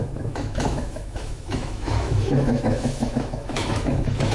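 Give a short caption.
Low steady room hum.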